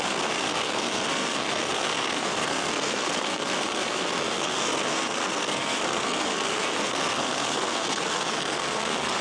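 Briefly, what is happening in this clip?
Weedhopper ultralight's two-stroke engine and pusher propeller running at a steady power setting in flight, heard as a constant drone mixed with a dense rush of noise, with no change in pitch or level.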